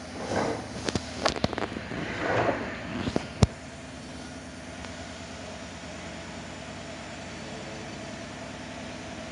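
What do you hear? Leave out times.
Bosch Series 6 front-loading washing machine running on its Super Quick 15/30 programme, a steady mechanical hum with a low drone.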